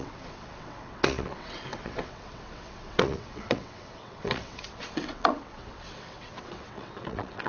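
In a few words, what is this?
cordless drill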